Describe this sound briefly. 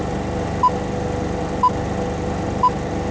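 Film-leader countdown beeps.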